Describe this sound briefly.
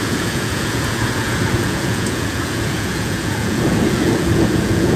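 Heavy rain pouring steadily onto a flooded street, with thunder rumbling low several times through it.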